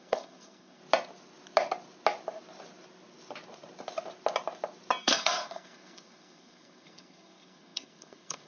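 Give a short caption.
Kitchen knife cutting through a baked apple pancake and knocking and scraping on a plastic cutting board, with scattered clicks of knife and plate.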